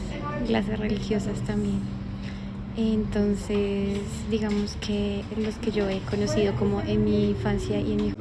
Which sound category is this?
Speech > Conversation / Crowd